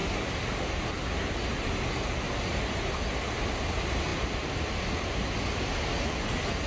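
Steady rushing noise of a mountain stream's water flowing over rocks, even and unbroken.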